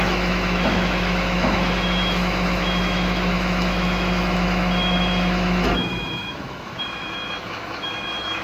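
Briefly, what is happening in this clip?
Mercedes-Benz Axor 1829 refuse truck's diesel engine running steadily to drive the compactor hydraulics as the raised tailgate is worked.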